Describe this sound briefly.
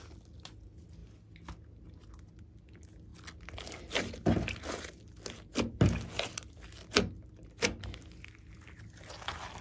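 Glossy slime being squeezed, folded and stretched by hand, giving many irregular clicks and pops.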